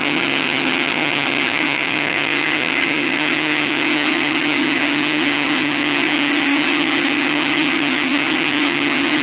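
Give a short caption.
Huge multi-cylinder motorcycle engine running steadily, a continuous mechanical drone with a steady hum.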